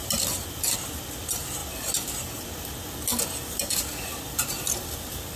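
Wire balloon whisk clicking against the sides of a stainless steel saucepan while whisking butter into boiling water: light, irregular metal ticks, about one or two a second.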